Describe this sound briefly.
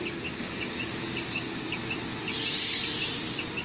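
Diesel engines of heavy tipper dump trucks running, their pitch sliding down and up as they are revved.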